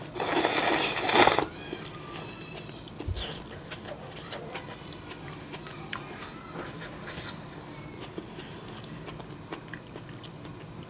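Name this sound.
eating noodles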